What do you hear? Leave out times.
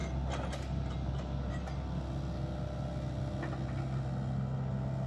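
Tracked excavator's diesel engine running steadily under load while it works its log grapple.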